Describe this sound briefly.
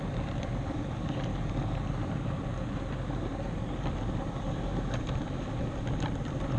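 HO scale model train running along the layout's track, heard from the camera car riding it: a steady rumble of motor and wheels on rail with occasional faint clicks.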